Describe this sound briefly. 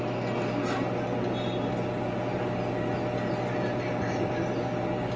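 Metal lathe running under power with a steady hum during a thread-cutting pass, the tool fed into the turning workpiece.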